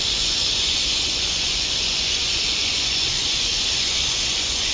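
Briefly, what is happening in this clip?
A steady, even hiss that does not change in level, with no voice or tune in it.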